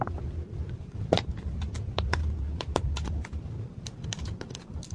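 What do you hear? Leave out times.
Thin plastic bottle crackling and clicking as it is gripped and cut with a utility knife.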